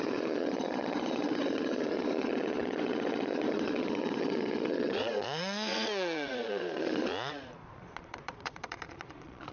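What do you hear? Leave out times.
Small two-stroke chainsaw cutting through maple wood at full throttle, its pitch sagging under load in the cut and dropping back toward idle several times between cuts.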